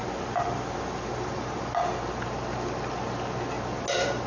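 Three faint, short clicks from a plate and cookware being handled, spaced about a second and a half apart, against near-silent room tone; the last click is the loudest.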